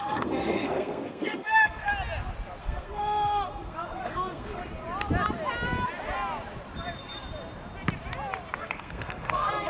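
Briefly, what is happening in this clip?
Indistinct shouts and calls from several voices on and around a soccer field, overlapping throughout.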